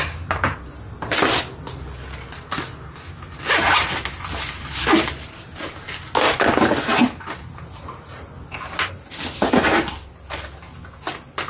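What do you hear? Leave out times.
Hands rummaging in a cardboard shipping box and handling boxed accessories: irregular rustles, scrapes and light knocks of cardboard and plastic packaging, with a few louder scrapes.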